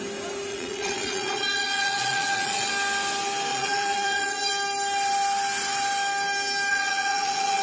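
HSD spindle on a CNC wood router running with a steady high whine as it cuts a wooden panel, over the hiss of the cutter chipping through the board.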